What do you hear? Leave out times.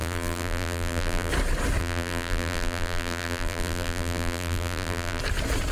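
Mountain bike descending a dry, loose dirt singletrack at speed: steady wind rush on the helmet microphone over tyre noise on the dirt, with scattered rattles and clicks from the bike.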